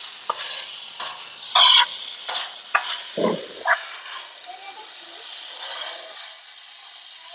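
Shredded hash browns and bacon sizzling on a flat-top griddle, with a metal spatula scraping and tapping the griddle several times; the loudest scrape comes about one and a half seconds in.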